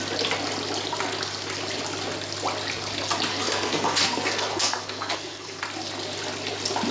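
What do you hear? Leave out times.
Water pouring steadily from pond outlets into a koi pond.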